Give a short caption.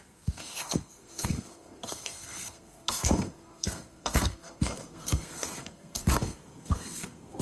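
Silicone spatula stirring dry flour in a stainless steel bowl: quiet, irregular scraping and tapping against the metal.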